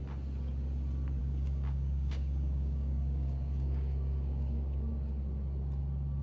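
An idling engine gives a steady low hum, with a few short ticks of footsteps over it.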